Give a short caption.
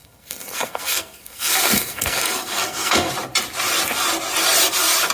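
A tube brush on a long rod scraping in and out of the soot-caked fire tubes of a Trevithick locomotive replica's boiler, sweeping them clean.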